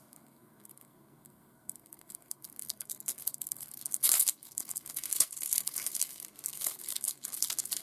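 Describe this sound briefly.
Hands picking at and tearing open the sticky wrapping of a boxed card game, in scattered crinkles and rips.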